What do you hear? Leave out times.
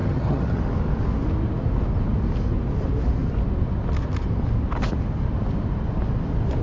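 City street ambience: a steady rumble of road traffic.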